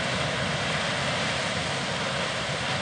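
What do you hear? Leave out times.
Claas Lexion 7500 Terra-Trac combine harvesting corn with a 12-row chopping corn head: a steady engine and machinery drone under load.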